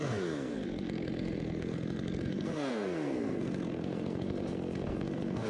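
Two-stroke chainsaw running at speed against a coconut palm trunk. Its engine pitch drops sharply three times, about every three seconds, and holds steady in between.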